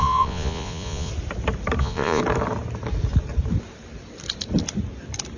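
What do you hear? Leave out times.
Macaque coo calls.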